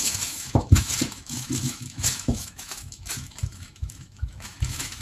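Wooden rolling pin rolled back and forth over cookie dough sandwiched between two sheets of baking paper: the paper crinkles and rustles, with irregular light knocks.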